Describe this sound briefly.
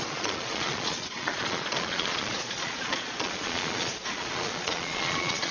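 Fully automatic rotary screen printing machine running: a steady dense clatter of glass jars knocking along the conveyor, with many sharp clicks from the pneumatic cylinder stations cycling.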